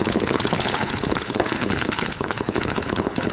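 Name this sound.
paintball marker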